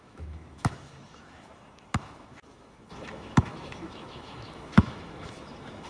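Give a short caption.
Basketball bouncing on an asphalt court.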